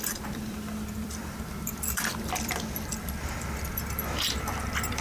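Bangles clinking and jingling on the wrists in scattered little clicks as both hands knead and squeeze a ripe mango to loosen its pulp, over a steady low hum.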